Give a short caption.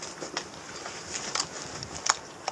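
Scattered light clicks and knocks from an airsoft player's footsteps and gear shifting as they move.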